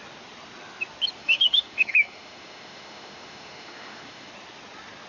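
Red-whiskered bulbul singing one short, quick phrase of clear chirping notes about half a second in, over a steady background hiss.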